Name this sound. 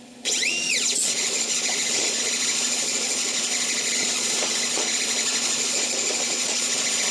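pen plotter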